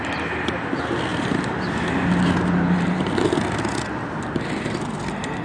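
Steady outdoor traffic noise, with a brief low hum about two seconds in, while hands scrape and handle a taped cardboard box, making small clicks and rustles.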